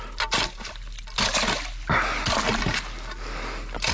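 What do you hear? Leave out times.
An ice chisel striking and chipping at ice around a hole in a frozen pond, about a dozen sharp, irregular strikes with breaking, crunching ice and some slushy water.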